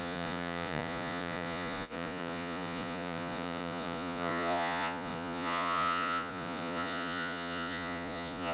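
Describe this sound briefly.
Milling machine spindle running steadily while a twist drill bores into a metal block, stepping up through larger drills to open a main bore.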